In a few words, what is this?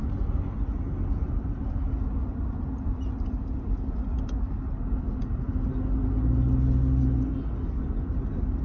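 van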